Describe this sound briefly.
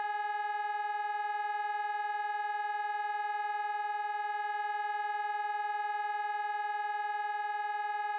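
PPSS 600-C civil-defence siren sounding the Austrian all-clear signal ("Entwarnung"): one steady, unchanging tone, meaning the danger is over.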